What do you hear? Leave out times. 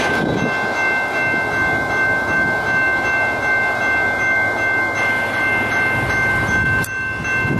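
Canadian Pacific freight train's autorack cars rumbling and clattering over a level crossing while the crossing's warning bell rings steadily.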